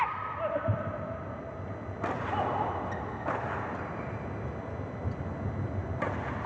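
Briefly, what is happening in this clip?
Badminton doubles play: short sharp racket hits on the shuttlecock scattered through.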